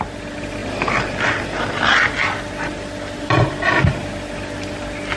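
Two halves of a freshly cut loaf of handmade soap being slid and turned on a tabletop: soft rubbing and scraping for a couple of seconds, then two light knocks a little past halfway as a half is set down.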